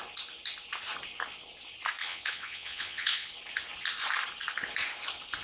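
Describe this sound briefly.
Kittens eating from bowls: faint smacking, licking and chewing, a run of small irregular clicks.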